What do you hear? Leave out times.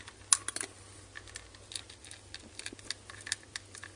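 Cats eating from their bowls.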